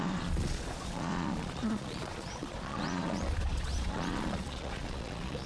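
American bullfrogs calling in the breeding season: four deep, cow-like notes, each about half a second long, spaced a second or more apart.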